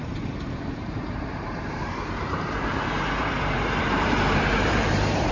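A vehicle passing on a wet road: tyre hiss over a low rumble, swelling louder over the last few seconds.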